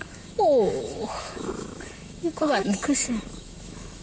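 Orange tabby cat purring softly while being scratched on the head and under the chin, with a woman's drawn-out "oh" falling in pitch about half a second in.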